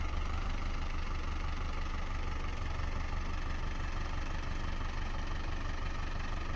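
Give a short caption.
Mahindra Arjun Novo 605 DI-i 4WD tractor's four-cylinder diesel engine running steadily as the tractor moves through mud.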